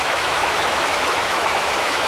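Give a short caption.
Shallow woodland brook running over stones, a steady babble and splash of water.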